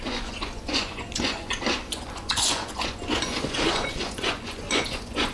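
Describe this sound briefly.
Close-up eating sounds: chewing, with small clicks of chopsticks and spoons against bowls and the pan.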